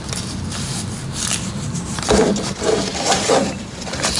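A sheet of paper rustling and creasing as it is folded by hand, with a sharper crackle about two and a half seconds in.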